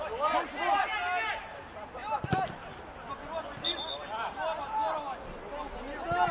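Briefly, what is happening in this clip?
Footballers on an artificial-turf pitch shouting and calling to each other during play, with a few short thuds of the ball being kicked.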